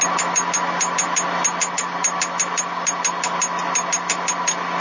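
Hand hammer striking red-hot scrap steel on an anvil in rapid, even blows, about four or five a second, each with a short metallic ring: an axe head being forged to shape.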